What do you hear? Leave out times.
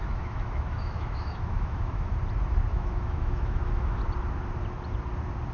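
Wind rumbling on the microphone, with the faint steady hum of the small electric RC plane's motor and propeller overhead.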